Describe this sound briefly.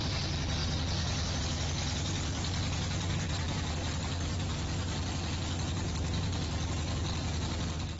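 2012 Harley-Davidson Seventy-Two Sportster's 1200 cc air-cooled V-twin idling through Cycle Shack slip-on mufflers, very loud and close to the recording's limit.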